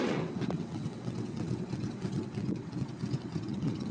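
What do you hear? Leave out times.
1953 Dodge B-4B truck's flathead six-cylinder engine idling steadily.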